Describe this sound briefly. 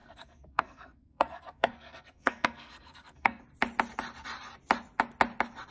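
A thin wooden stick tapping and scratching on a hard tabletop.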